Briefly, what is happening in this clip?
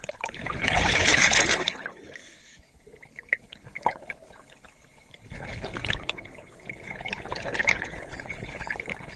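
Scuba diver breathing through a regulator underwater.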